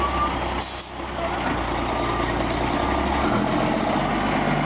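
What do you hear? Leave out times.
2004 Kenworth roll-off truck's diesel engine running, its speed stepping up and down.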